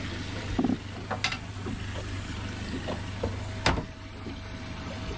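Boat engine idling with a steady low hum. A few sharp knocks and bumps on the boat cut across it, the loudest about three and a half seconds in.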